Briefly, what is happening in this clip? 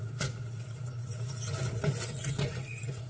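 Popcorn kernels popping sporadically in the kettle of a Princeton Popper popcorn machine.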